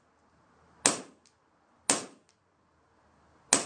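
Novritsch SSP1 CO2 airsoft pistol firing four single shots, roughly one to one and a half seconds apart, each a sharp pop with a brief tail.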